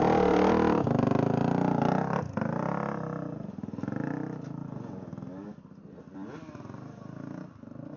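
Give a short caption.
Dirt bike engine revving hard close by, in repeated rising and falling bursts.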